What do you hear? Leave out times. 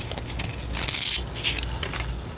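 Adhesive peeled off a roll of glue dots.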